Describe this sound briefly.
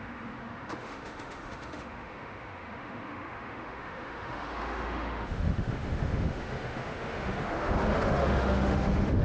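Small steam locomotive DSB F 441 and its vintage train running along the line.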